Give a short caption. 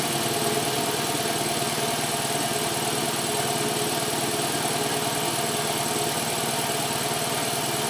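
Meiji 2 HP belt-driven piston air compressor running steadily, its electric motor driving the pump to fill the tank.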